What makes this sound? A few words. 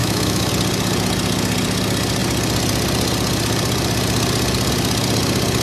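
airplane engine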